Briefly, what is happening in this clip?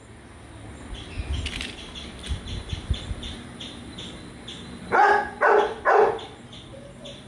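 A dog barking: about a dozen short barks in runs of one to four.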